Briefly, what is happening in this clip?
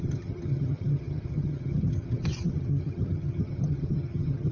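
Low, irregular rumbling handling noise from the microphone held close to the hands, with a few faint clicks.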